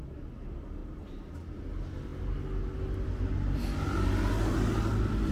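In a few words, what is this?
vehicle engine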